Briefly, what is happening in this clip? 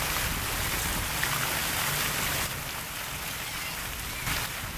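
Fountain jets splashing steadily into a shallow basin, with wind buffeting the microphone as a low rumble.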